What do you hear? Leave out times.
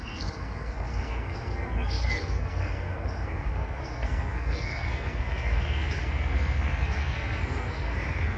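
Outdoor meadow ambience.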